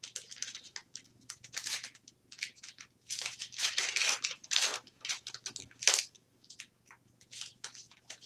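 A hockey card pack wrapper being torn open and crinkled, with cards sliding and rustling against each other: a string of irregular crackling rustles, loudest a little past five and a half seconds in.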